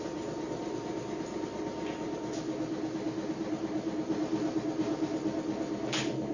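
Steady, even hum of a train's machinery heard inside the carriage, with a fixed low tone under it. A single sharp click sounds near the end.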